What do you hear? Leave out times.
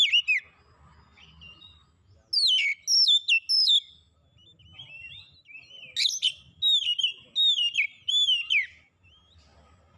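Oriental magpie-robin singing.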